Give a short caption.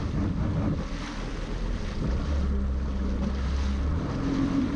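Personal watercraft engine running and picking up speed.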